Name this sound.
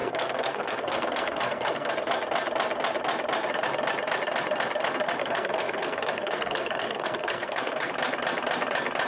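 metal hammering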